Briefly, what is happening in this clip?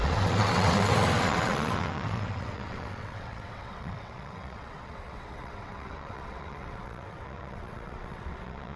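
Scania R490 tractor unit's diesel engine idling steadily.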